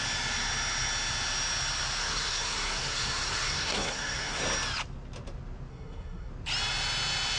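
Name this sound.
power tool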